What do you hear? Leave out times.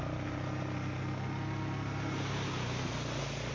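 Suzuki Ozark ATV's single-cylinder engine running at a steady pace on a dirt trail.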